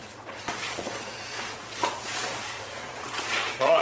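Gear being handled on a table: rustling of backpack fabric with a few light knocks, as a water bottle and pack are moved about.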